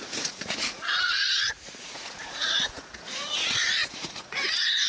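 Black bear cubs squalling in distress in the den: about five loud, harsh, wavering bursts, each up to about a second long.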